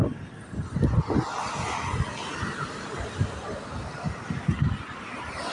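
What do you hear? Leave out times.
Cars going by on a street, their tyre and engine noise swelling and fading as each passes.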